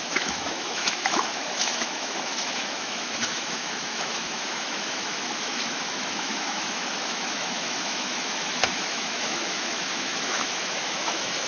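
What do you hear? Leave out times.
Shallow stream running over rocks: a steady, even rush of water, with a few light clicks scattered through it.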